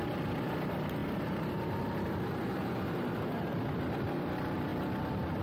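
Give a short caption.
Go-kart engine running at speed, recorded onboard, mixed with rushing wind on the microphone. Its pitch rises and falls gently with the throttle.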